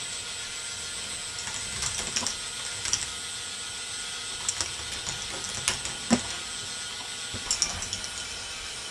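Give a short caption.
K'nex ball machine running: plastic balls clicking and clattering along the K'nex track pieces in irregular sharp clacks.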